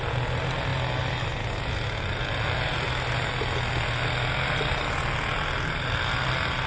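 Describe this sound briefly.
Steady low hum of an idling engine under a constant rushing noise.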